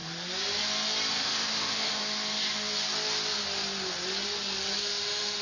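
Trials car's engine held at high revs as it claws up a muddy slope with the wheels spinning, its pitch dipping briefly near the start and again about three and a half seconds in, with a hiss of spinning tyres over it.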